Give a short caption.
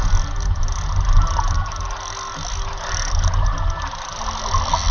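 Fishing reel being cranked against a hooked fish, its gears and mechanism clicking and whirring over a steady low rumble.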